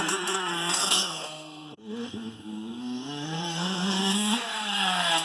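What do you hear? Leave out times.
Dirt bike engine revving on a motocross jump, its pitch rising and falling with the throttle.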